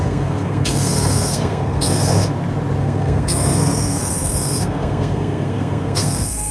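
Aerosol spray can of Aluma-Hyde II paint hissing in four short bursts of a second or less, each cutting off sharply, over a steady low hum.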